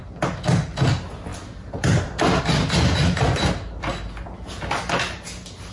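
Cordless drill with a Phillips bit backing out the small screws along the bottom edge of a Dodge Ram's plastic interior door panel: an irregular run of clicks and knocks, thickest between about one and a half and three and a half seconds in.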